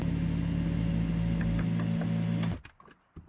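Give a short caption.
Carpentry work: a run of sharp knocks and taps from wood and tools being handled.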